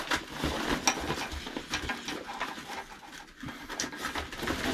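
Rustling and crinkling of a lightweight backpack's fabric as its roll-top is handled and opened, with a few sharp clicks among the rustle.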